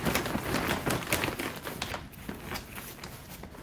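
Plastic bag of Miracle-Gro potting mix crinkling as soil is poured from it into a pot. The crackling thins out about halfway through.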